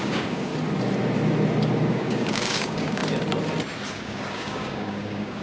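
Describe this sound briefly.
Wire shopping cart rolling on a store floor with a steady rumble and rattle.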